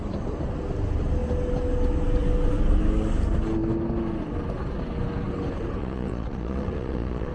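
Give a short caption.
City street traffic: a steady rumble of vehicle engines and tyres.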